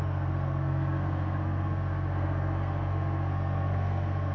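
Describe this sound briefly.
Dynahoe 160 backhoe engine running, heard from the operator's cab as the machine is driven.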